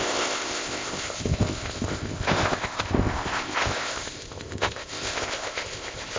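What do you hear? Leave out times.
Wind buffeting the microphone, mixed with the rustle of a paper bag as cigarette butts are shaken out of it onto sand.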